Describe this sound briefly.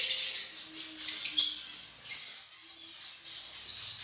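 Many small caged birds chirping at once, a dense, continuous stream of short high chirps overlapping one another.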